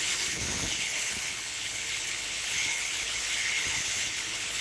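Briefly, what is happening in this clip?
Electric angle grinder grinding a stainless steel pipe weld joint, a loud steady grinding noise.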